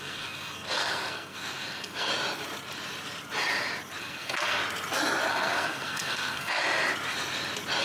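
A woman breathing hard during a cardio workout: short, forceful exhalations, roughly one a second, with a sharp click about four and a half seconds in.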